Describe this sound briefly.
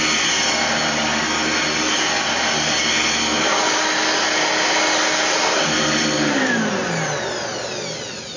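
Singer SST-315 6.2-amp upright vacuum cleaner running steadily.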